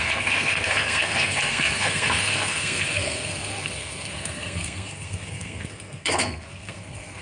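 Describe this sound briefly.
Sharp knocks and taps of a wooden rolling pin on a metal rolling board as puri dough is rolled out.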